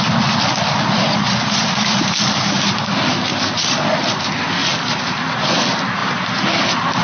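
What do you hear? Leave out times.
Young cattle milling close together, their hooves shuffling and stepping on grassy ground, with a few sharp clicks and knocks scattered through.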